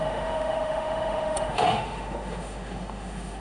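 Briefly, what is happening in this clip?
Chalk writing on a blackboard.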